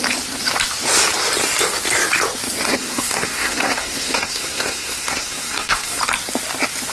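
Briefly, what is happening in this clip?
Close-miked eating sounds: chewing and mouth noises on slices of grilled grilling cheese. Under them runs a steady crackle of cheese sizzling on an electric grill plate, broken by many small clicks.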